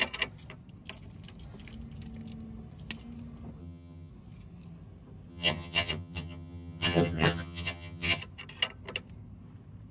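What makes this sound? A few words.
wrench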